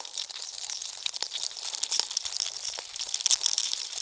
개미 집_Large black ants nest
(No ants nor humans were killed or injured during the making of this recording!)